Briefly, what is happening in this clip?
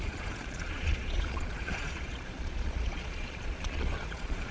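Water splashing and lapping against a sit-on-top kayak as it is paddled, with paddle blades dipping into the water. A steady low rumble runs underneath, and there are a few small ticks.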